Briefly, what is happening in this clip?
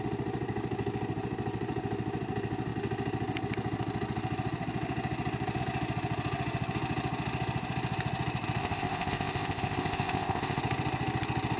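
Small engine of a homemade tractor running steadily as the tractor is driven and works its implements, with a fast even firing beat.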